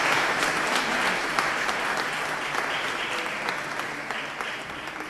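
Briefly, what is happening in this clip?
Audience applauding, a dense patter of clapping that fades away gradually.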